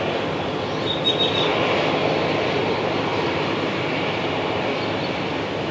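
Steady outdoor background rumble, like distant vehicle or aircraft noise, with a few short high chirps about half a second in.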